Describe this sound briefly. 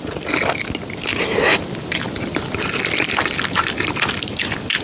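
Close-miked eating of jjapaghetti black bean noodles.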